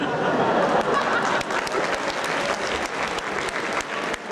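Audience applause, starting suddenly and going on steadily.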